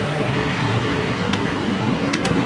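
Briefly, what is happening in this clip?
Street traffic, mostly motorbikes and cars, running steadily.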